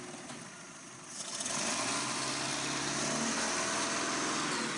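Boat's inboard engine running, then opened up about a second in: the engine gets louder and is joined by a loud rushing of water and spray off the hull as the boat gets up to speed.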